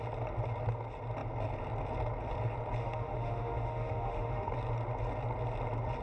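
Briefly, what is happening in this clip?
Steady rumble of wind and road vibration picked up through a handlebar-mounted GoPro Hero 4 on a moving bicycle.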